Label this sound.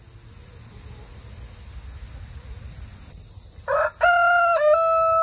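rooster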